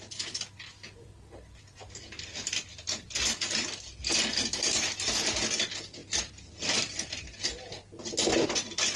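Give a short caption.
Someone rummaging through loose plastic Lego pieces, searching for a missing part. Irregular clicking, rattling and rustling comes in bursts with short pauses.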